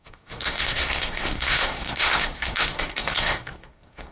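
Plastic trading-card pack wrapper crinkling as it is ripped open and handled, a dense crackle that starts about half a second in and stops near the end.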